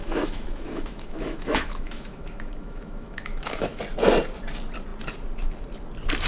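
A raccoon chewing colored Goldfish crackers: irregular crisp crunches and clicks, the loudest about four seconds in.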